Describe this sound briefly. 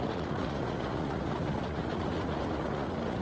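A vehicle driving at a steady pace: a loud, constant rushing drone that never pauses or changes.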